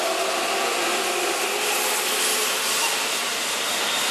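Keihan 9000-series electric train running past the platform as it pulls out, wheels rolling on the rails under the whine of its VVVF inverter motor drive.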